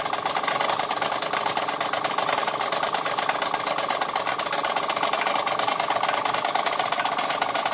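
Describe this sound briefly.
Model vertical steam engine running on compressed air and driving a 1930s Doll & Co tinplate mill by a drive line: a steady, fast mechanical clatter of the engine and the spinning mill wheel that does not change.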